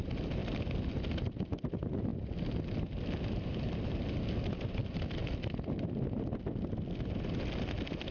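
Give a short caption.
Loud, steady wind rumble buffeting the camera's microphone during a descent under an open parachute canopy.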